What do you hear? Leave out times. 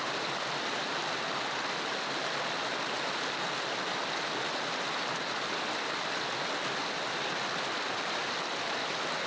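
Steady rushing of flowing water, even and unbroken.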